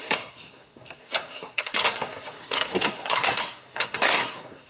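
Aluminium ladder clanking and clicking as it is handled and shifted on its mat: a string of sharp, irregular metal knocks, the loudest about four seconds in.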